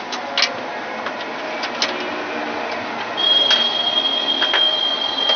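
Scattered clicks and knocks of a desktop computer's case and power supply being handled as the power supply is swapped, with a thin steady high tone for a few seconds in the middle.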